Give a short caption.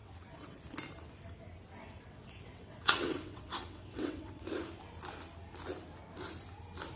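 Close-up eating sounds: a person mixing rice by hand on a steel plate and chewing, as a steady run of small wet clicks and smacks.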